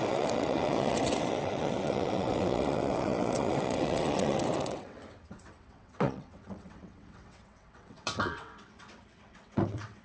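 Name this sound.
blowtorch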